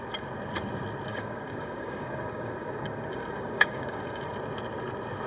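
Small plastic lighter being flicked: a couple of light clicks, then one sharp, louder click about three and a half seconds in.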